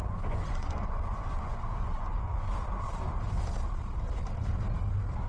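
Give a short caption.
Kintetsu Hinotori limited express train running, heard from inside the passenger cabin: a steady low rumble of wheels on rail.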